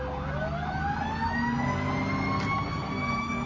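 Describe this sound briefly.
Fire engine's sirens running while responding.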